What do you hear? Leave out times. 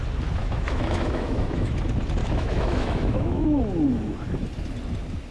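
Wind buffeting the microphone of a handlebar-mounted action camera, over mountain bike tyres rolling fast on a dry dirt trail.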